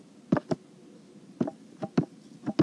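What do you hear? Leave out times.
Stylus tapping and sliding on an iPad's glass screen while handwriting: a string of irregular sharp taps, with a faint scratchy hiss on a couple of strokes.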